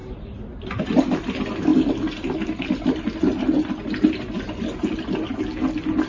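Water bubbling as a man blows out steadily through a long tube into a partly filled plastic bottle, starting about half a second in: a bottle breathing exercise for lung rehabilitation.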